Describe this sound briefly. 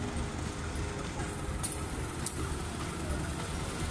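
Diesel-electric locomotive running as it hauls a passenger train slowly out of the station: a steady low rumble with a few sharp clicks.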